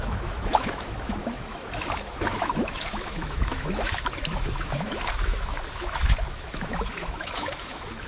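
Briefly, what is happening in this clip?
River water rushing over shallow riffles around a kayak.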